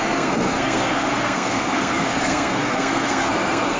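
Steady background noise, like the hiss of a fan or distant machinery, with a faint low hum and a soft thump about half a second in.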